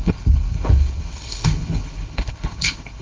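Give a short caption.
A few faint clicks and knocks over a low steady hum.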